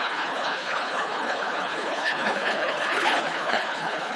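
A large live audience laughing together at a punchline, the laughter starting to die down near the end.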